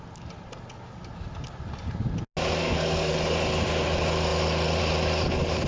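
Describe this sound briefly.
Small utility vehicle engine (a John Deere Gator) running steadily close by at an even, unchanging pitch.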